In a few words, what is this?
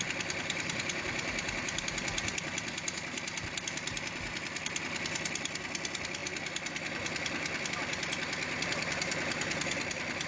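engine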